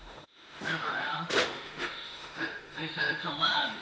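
A man's voice talking, with the words not made out. There is a brief dropout about half a second in.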